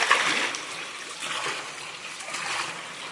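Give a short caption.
Water trickling and splashing steadily in an otter pool, swelling louder now and then.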